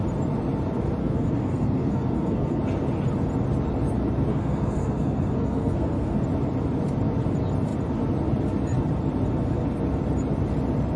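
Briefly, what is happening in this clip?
Airliner cabin noise in flight: an even, steady low rumble with a faint steady hum in it.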